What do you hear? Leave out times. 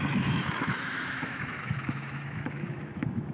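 A toy radio-controlled car's electric motor whirring and its tyres rolling on concrete, fading as the car drives off.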